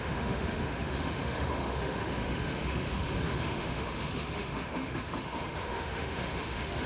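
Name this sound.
freight train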